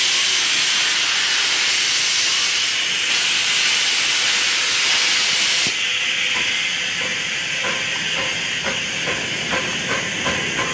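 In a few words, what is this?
steam locomotive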